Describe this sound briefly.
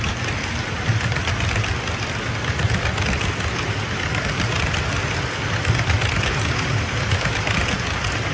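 HO-scale model tank cars rolling past on track: a steady rattling run of small wheels on rails, with many fine clicks.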